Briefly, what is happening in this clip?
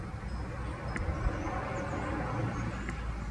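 Outdoor background sound.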